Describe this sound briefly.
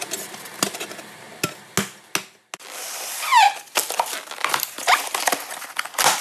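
Takeout food packaging handled up close: a paper bag and cardboard box crinkling and tearing open, with scattered clicks and light knocks on the countertop.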